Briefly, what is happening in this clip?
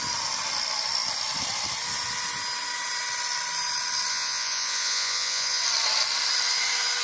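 Cordless mini chainsaw running steadily with a high motor whine as its chain cuts through ivy stems.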